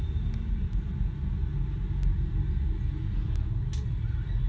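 Steady low background rumble, with a few faint clicks as the juicer's small motor, plastic gear housing and a screwdriver are handled.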